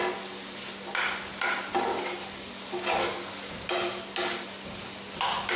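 A metal spoon stirring dry, spiced black chickpeas in a frying pan, scraping and clinking against the pan in about ten uneven strokes, over a faint steady sizzle.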